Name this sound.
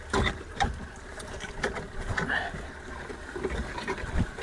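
rake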